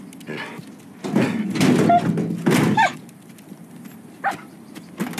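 A Belgian Malinois military dog snarling and barking in a struggle, in several loud rough bursts between about a half and two and a half seconds in, then quieter.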